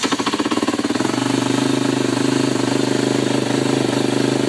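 Fuel-injected single-cylinder four-stroke engine of a 2012 Husqvarna TE250 dirt bike, just caught on a cold start: it runs unevenly for about a second, then settles into a steady idle.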